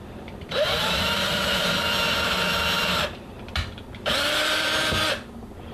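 Cordless drill with a small twist bit boring pilot holes for cup hooks into a pine board. It runs twice: first for about two and a half seconds starting half a second in, then for about a second. Each run opens with a whine rising as the motor spins up, and a short knock falls between the two runs.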